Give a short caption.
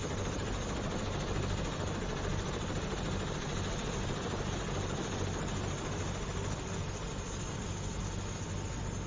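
Helicopter running on the ground, its turbine engine and rotor making a steady high whine over a low rumble.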